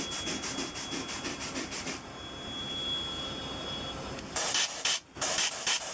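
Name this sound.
grease gun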